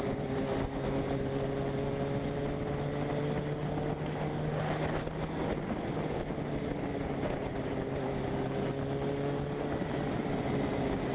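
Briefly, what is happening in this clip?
Suzuki Bandit's inline-four engine under way, its pitch climbing and falling as the rider accelerates, shifts gears and eases off.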